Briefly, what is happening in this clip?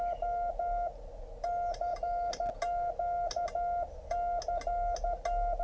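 Morse (CW) sidetone from a Yaesu FTDX10 transceiver, sent by its built-in automatic keyer while a homemade paddle is held closed. Runs of evenly timed dashes in one steady beeping tone, with short pauses between the runs.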